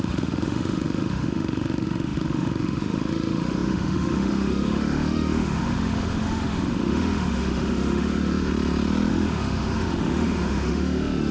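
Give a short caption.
2021 Honda CRF250R four-stroke single-cylinder dirt bike engine with a Yoshimura RS-9T titanium exhaust, heard from the rider's helmet while trail riding. The engine note rises and drops again and again as the throttle opens and closes and the rider shifts gears.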